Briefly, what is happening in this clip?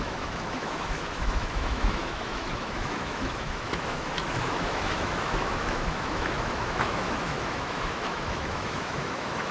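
Sea surf: a steady rush of waves breaking and washing along the shore, with a few gusts of wind buffeting the microphone.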